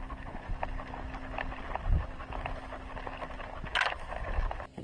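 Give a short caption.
Handling noise from a camera strapped to a trotting dog's harness.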